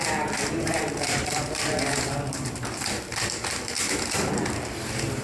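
Plastic 3×3 Rubik's cube being turned fast by hand: irregular clicking as its layers snap round, about two or three clicks a second.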